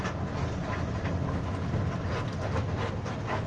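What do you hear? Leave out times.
Intercity bus heard from inside the cabin while driving: a steady low engine and road rumble, with irregular rattles and knocks from the bus body.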